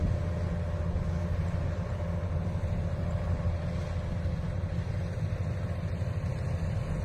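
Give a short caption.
Diesel engines of Kubota rice combine harvesters running steadily as they cut rice.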